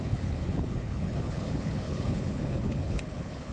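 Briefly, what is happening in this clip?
Wind buffeting the microphone over the steady rumble of a passing tugboat's diesel engine and the rush of its bow wave and wake. The tug is running light, without a tow.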